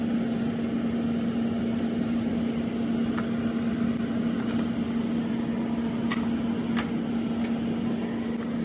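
Conveyor pizza oven's fans running with a steady hum and one strong low tone, with a few light clicks from the tongs and cardboard box in the second half.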